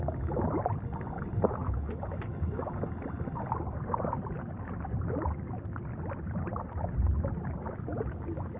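Underwater water noise: a steady low rush with irregular bubbling and gurgling throughout, slightly louder for a moment near the end.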